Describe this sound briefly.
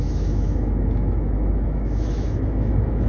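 Car cabin noise while driving: a steady engine and road rumble.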